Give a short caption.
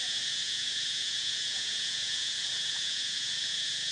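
Dense insect chorus: a steady, high-pitched drone that holds at an even level without let-up.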